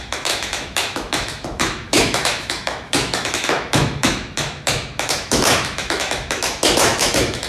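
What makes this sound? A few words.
tap shoes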